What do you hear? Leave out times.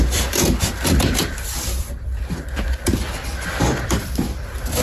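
Scissors cutting down the corners of a double-walled corrugated cardboard box, with rough scraping of blades through the card and a few sharp clicks.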